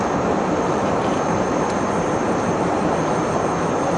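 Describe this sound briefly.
Steady rush of a shallow river running over rocks, with a constant high-pitched insect drone over it.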